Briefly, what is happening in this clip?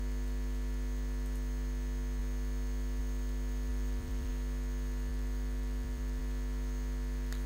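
Steady low electrical mains hum from the recording setup.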